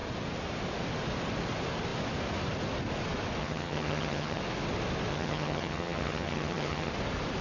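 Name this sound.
flood water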